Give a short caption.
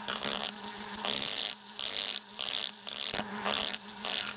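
Pencil die grinder running with a steady whine.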